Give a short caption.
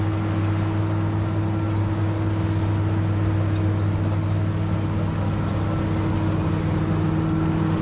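CAT D7G crawler dozer's diesel engine running steadily.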